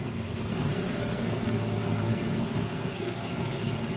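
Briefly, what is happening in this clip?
Cordless drill running steadily without a break, driving a screw through the back of a toilet cistern to fix it to the wall.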